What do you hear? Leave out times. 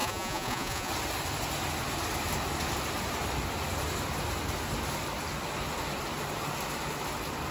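Small hail and heavy rain pelting down in a steady, dense roar.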